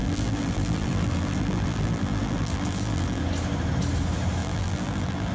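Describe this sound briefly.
Cessna Caravan single-engine turboprop droning overhead, a steady low propeller hum.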